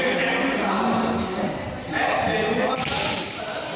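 Nylon play parachute rustling and flapping as the seated ring shakes it, with a louder swish a little past the halfway point, over group chatter echoing in a large sports hall.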